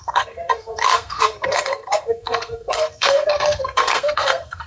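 A cat licking out a small aluminium foil cup with its head inside it, the foil crinkling and scraping on concrete as it is pushed along. The sounds come in an irregular run of short crisp noises, about three or four a second.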